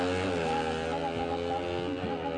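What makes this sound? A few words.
motorcycle engine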